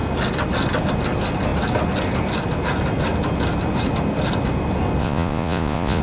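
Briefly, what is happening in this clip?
Craftsman socket ratchet clicking in quick runs as it backs out the engine cover bolts on a Briggs & Stratton mower engine.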